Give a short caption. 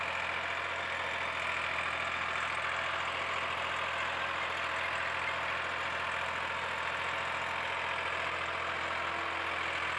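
Massey Ferguson 260 tractor's diesel engine running steadily under heavy load, hauling a fully loaded trolley hard enough to lift the tractor's front wheels off the ground.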